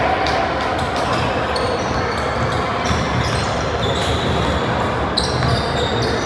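Basketballs bouncing on a hardwood gym floor amid the general noise of a large, echoing sports hall, with short high sneaker squeaks.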